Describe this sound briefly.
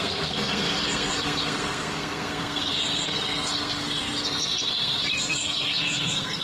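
Songbirds chirping and trilling again and again, with short high tweets, over a steady low hum.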